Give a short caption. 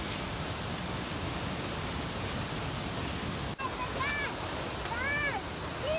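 Steady rushing of a fast mountain river.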